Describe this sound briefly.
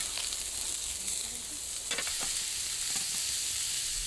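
Beef sirloin sizzling steadily on a hot ridged grill plate, with a few sharp clicks of metal tongs against the meat and plate as the slices are turned.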